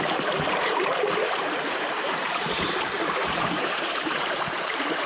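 Water of a small, shallow burn running steadily over its bed, an even rushing babble.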